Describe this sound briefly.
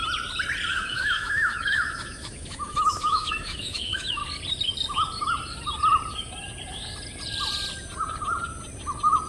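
Several birds chirping and calling over a steady high-pitched hiss.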